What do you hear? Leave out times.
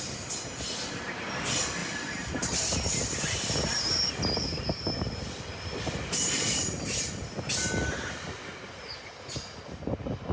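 A train rolling past on the rails, its wheels rumbling steadily.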